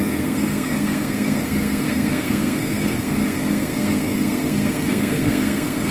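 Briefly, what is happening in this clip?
Steady low electrical hum over a faint hiss: room tone, with no speech.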